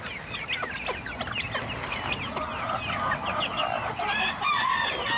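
A flock of hens clucking and chattering in many short, quick calls while they peck at scattered feed, with longer drawn-out calls near the end.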